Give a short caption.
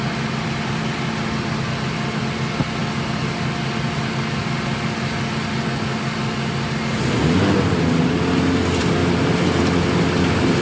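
Heavy diesel machinery of a cold-in-place asphalt recycling train and its Cat asphalt paver running steadily.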